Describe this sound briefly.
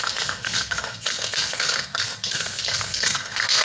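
Aerosol spray paint can hissing: two short bursts early on.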